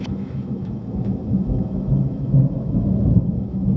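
Heavy thunder rumbling low and without a break, swelling a little around the middle.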